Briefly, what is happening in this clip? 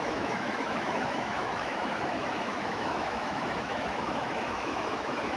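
Steady rain falling: an even hiss with no single drops standing out.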